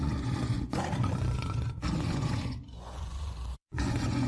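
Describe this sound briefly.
Tiger roaring.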